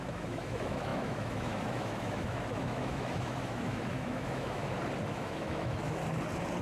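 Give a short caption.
Water lapping and wind.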